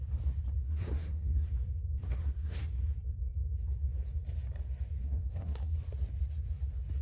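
Cloth rustling as clothes are handled, folded and laid on a pile, with a sharp click near the end, over a steady low hum.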